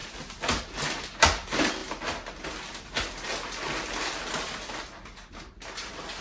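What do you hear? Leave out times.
Plastic zip-top bags crinkling and rustling as they are handled, with a couple of light knocks.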